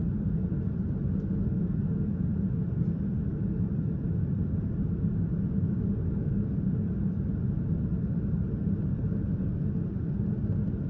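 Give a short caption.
Steady cabin noise of a Boeing 787-9 Dreamliner in flight: an even low rumble of engines and airflow that does not change.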